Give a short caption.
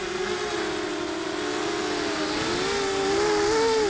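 FPV racing quadcopter's electric motors and propellers whining, heard from a camera on the drone, the pitch wavering up and down constantly with the throttle.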